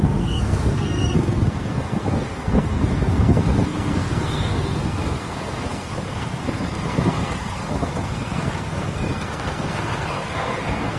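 Motorbike and car traffic on a city street, heard from within the moving traffic, with wind rumble on the microphone. A few short high beeps sound, two of them about half a second in.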